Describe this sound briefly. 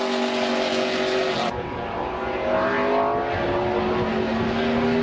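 NASCAR stock cars' V8 engines at full racing speed passing one after another, several on track at once, each one's engine note swelling and bending in pitch as it goes by.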